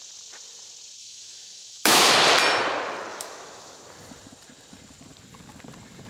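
A single rifle shot about one and a half seconds in, its echo dying away over the next two seconds. Footsteps of people running follow near the end.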